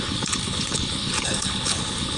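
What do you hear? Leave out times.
People eating fried pork ribs.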